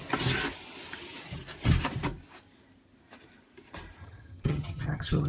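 A cardboard shipping box being opened by hand: cardboard rubbing and scraping, with a dull knock about one and a half seconds in and another near the end.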